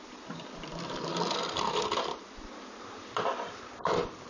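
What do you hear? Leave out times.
Handling noise: a soft rustle.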